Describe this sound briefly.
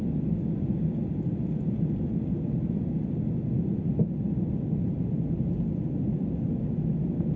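Steady cabin rumble of a Spirit Airlines Airbus jet taxiing, its turbofan engines running at low, even power, heard from a window seat inside the cabin.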